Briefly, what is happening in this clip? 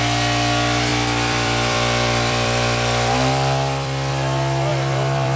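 Honda engine-driven water pump running steadily.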